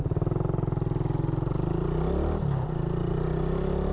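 Suzuki Raider 150's single-cylinder four-stroke engine pulling away and riding, heard from on the motorcycle, with a brief dip in engine pitch about two and a half seconds in.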